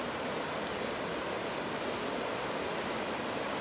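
Steady, even rushing noise of woodland ambience, with no distinct events.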